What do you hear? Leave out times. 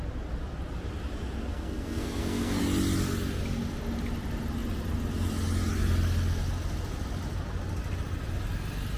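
City street traffic: cars driving past over a steady low rumble.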